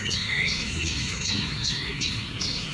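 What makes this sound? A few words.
birds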